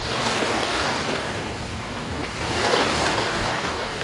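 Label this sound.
water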